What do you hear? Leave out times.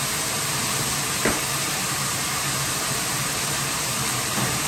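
Steady sizzling from a frying pan of sauce on a lit gas burner.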